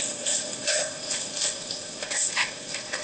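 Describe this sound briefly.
Garlic sizzling in hot olive oil in a stainless steel skillet, with a utensil clicking and scraping against the pan as it is stirred. The clicks come irregularly.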